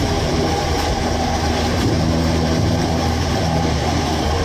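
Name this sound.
winch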